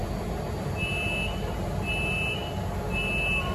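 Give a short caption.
A subway train's door-closing warning.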